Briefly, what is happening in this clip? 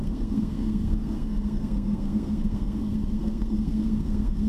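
Steady cabin drone of a Boeing 777-300ER taxiing slowly, its GE90 engines at taxi power, with a pronounced steady hum and a low rumble.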